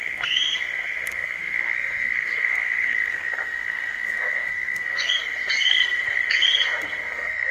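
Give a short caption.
A bald eagle calling: short series of about four high, rising chirped notes, repeated several times over a steady high-pitched background chorus.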